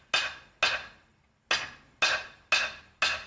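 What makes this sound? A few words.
metal clank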